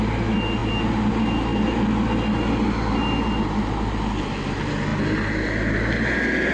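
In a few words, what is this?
reversing alarm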